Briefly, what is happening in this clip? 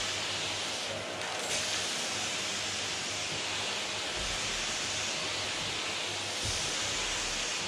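Canister vacuum cleaner running steadily.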